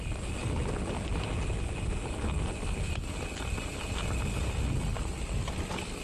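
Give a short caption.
Mountain bike descending a rocky trail: a constant low rumble of tyres over dirt and rock.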